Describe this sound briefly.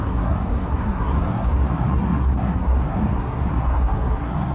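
Steady low rumble of street traffic, with a faint engine hum under it and no distinct events.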